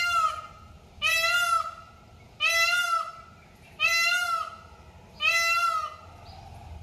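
Indian peafowl calling: five loud calls in a steady series, each about half a second long, coming about once every second and a half.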